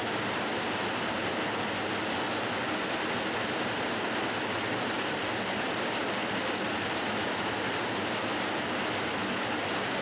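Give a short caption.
Waterfall rushing steadily: a loud, even roar of falling water, mostly hiss with little deep rumble, never changing.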